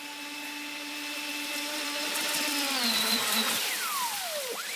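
Electric motor of a Volantex Vector SV27 RC speedboat whining steadily at speed, dropping in pitch about three seconds in as the throttle is eased. Near the end the whine falls steeply, then climbs sharply again as the throttle is opened.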